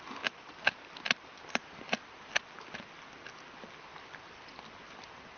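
A dog chewing a raw kokanee salmon, crunching through it with sharp crunches about two or three a second, which stop about two and a half seconds in, leaving only faint ticks.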